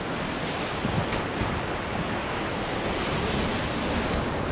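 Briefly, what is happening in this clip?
Whitewater rapids rushing loudly and steadily around a canoe, the noise of churning water close to the microphone.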